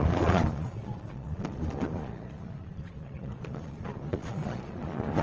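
Rushing wind and water noise aboard a sailboat under sail, with a low buffeting rumble throughout. It swells louder just after the start and again near the end.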